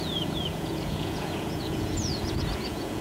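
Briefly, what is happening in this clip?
Many short, falling whistled bird calls and chirps, over the faint steady drone of a distant DB class 218 diesel locomotive hauling its train.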